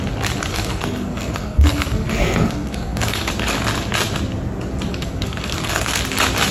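Crinkling of a small packet being torn open and handled over a mug, in a run of short crackles, with one soft thump about one and a half seconds in.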